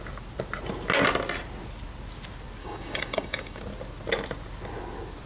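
Mostly near silence, with a few light clicks and taps of a clear plastic wind deflector being handled against a motorcycle's plastic fairing. The clearest click comes about a second in.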